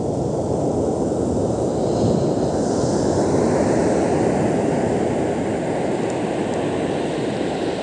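Surf breaking and washing onto a sandy beach, heavy with wind rumble on the microphone; the wash swells as a wave breaks about two and a half seconds in.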